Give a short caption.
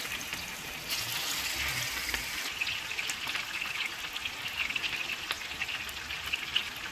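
Hilsa fish steaks frying in hot oil in a pan.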